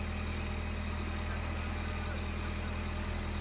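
Diesel engine of a mobile hydraulic crane running steadily at a constant speed while the crane holds and swings a suspended load.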